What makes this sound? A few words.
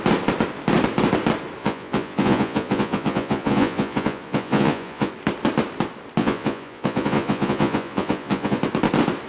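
fireworks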